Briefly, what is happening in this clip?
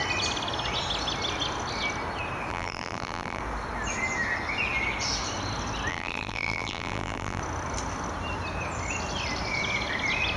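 Small songbirds chirping and trilling in many short, high calls over a steady background hiss.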